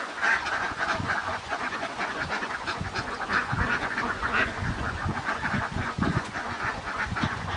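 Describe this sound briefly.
A large flock of domestic ducks quacking continuously, many calls overlapping in a steady chatter.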